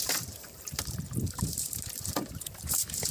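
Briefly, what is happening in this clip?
River water splashing and dripping as a wet cast net is hauled by hand over the side of a wooden boat, with scattered knocks on the boat's planks.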